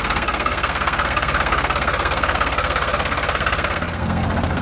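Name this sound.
tractor engine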